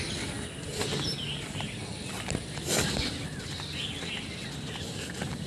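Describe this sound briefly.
Footsteps in sandals on a wet, muddy dirt path: a handful of irregular soft steps over quiet outdoor background noise, with faint bird chirps.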